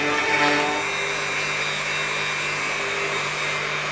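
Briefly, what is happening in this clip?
Electric hand planer running steadily while being pushed along a jig, its motor whine and the noise of the cut shifting a few times as the cutter bites into the wood and eases off.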